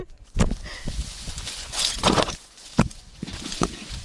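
Leaves and branches brushing and scraping against a rope jumper and her body-worn action camera as she swings into tree foliage, with a few sharp knocks and twig cracks along the way.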